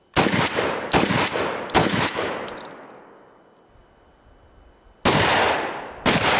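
Mossberg 500 pump-action shotgun fired in quick succession: three loud shots under a second apart, then after a pause of about three seconds three more about a second apart, each shot trailing off in a long echo.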